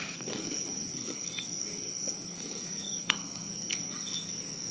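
Night insects, crickets among them, chirping steadily: a continuous high-pitched trill with a slower even pulsing above it, and a single sharp click about three and a half seconds in.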